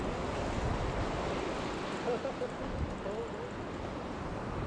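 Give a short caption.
Ocean surf washing over a rock ledge, a steady rushing wash, with wind buffeting the microphone.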